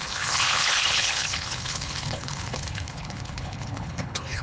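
Hot mustard-oil tempering of nigella seeds, dried red chillies and bay leaves poured into a pot of fish curry, sizzling loudly at once and dying away over a few seconds. A few light clicks come near the end.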